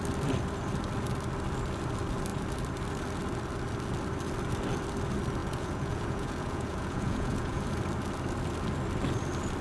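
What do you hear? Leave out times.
Suzuki Jimny driving on the road: steady engine and road noise.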